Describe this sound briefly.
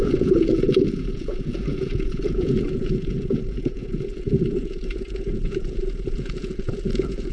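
Muffled underwater sound picked up by a camera in a waterproof housing.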